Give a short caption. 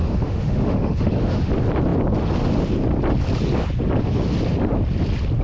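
Strong wind buffeting the camera microphone.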